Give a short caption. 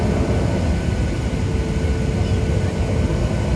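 Boeing 737 cabin noise over the wing while taxiing: a steady low rumble from the jet engines at taxi power.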